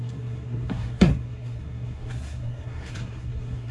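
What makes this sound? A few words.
plastic bag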